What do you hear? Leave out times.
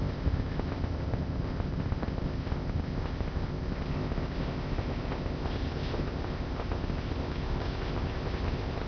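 Wind buffeting the microphone.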